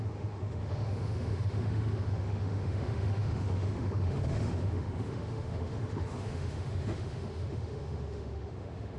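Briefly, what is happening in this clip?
Cabin sound on board a 2009 NABI 40-foot transit bus.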